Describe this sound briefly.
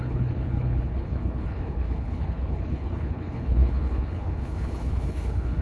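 Diesel engines of cargo-handling vehicles running steadily.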